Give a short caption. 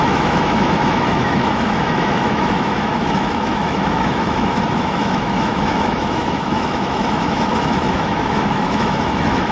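Suzuki SV650's V-twin engine running steadily at cruising speed on the move, mixed with heavy rushing wind noise.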